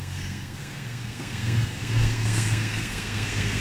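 Low rumble of a passing road vehicle, swelling through the middle and easing off near the end.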